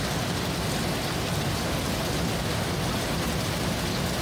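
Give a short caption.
Heavy rain falling steadily, a dense even hiss with scattered drops ticking close by.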